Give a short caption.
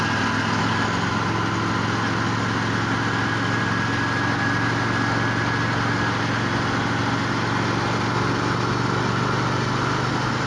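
Motorcycle engine running steadily while riding, heard over a wide rush of wind noise from the onboard camera.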